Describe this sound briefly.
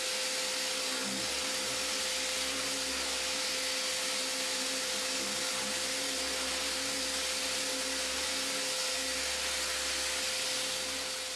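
Random orbital sander running steadily on a car boot lid.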